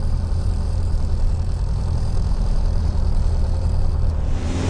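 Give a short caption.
Small experimental airplane's piston engine and propeller heard from inside the cockpit as a steady low drone.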